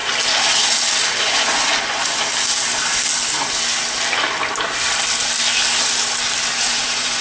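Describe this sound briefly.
Semolina puris deep-frying in hot oil: a steady sizzle that swells and eases as a slotted metal skimmer presses and turns them.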